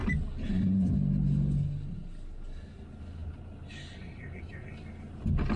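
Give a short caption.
Motorhome's rear parking sensor beeping, the beeps coming faster and faster as the van closes on a wall.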